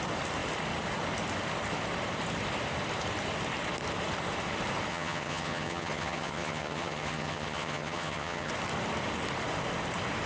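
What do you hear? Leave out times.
Steady hiss of falling precipitation on a snowy day, with a few scattered sharp ticks of drops landing.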